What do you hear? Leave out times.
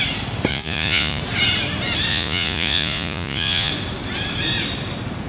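Infant macaque squealing.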